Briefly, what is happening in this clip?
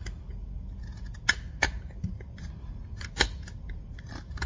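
A dozen or so sharp, irregularly spaced clicks and snaps from a Leatherman multitool being worked by hand.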